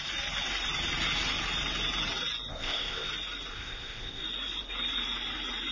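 A steady high-pitched tone over a constant hiss, with a brief dip a little under two and a half seconds in.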